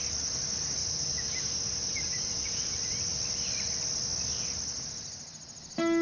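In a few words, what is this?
cricket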